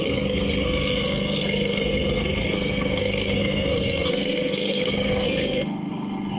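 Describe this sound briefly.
Pumpboat engine running steadily while underway, with the rush of water from the hull and wake.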